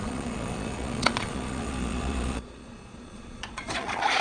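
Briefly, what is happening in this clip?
Espresso machine steam wand blowing steam into a stainless pitcher of cleaning water.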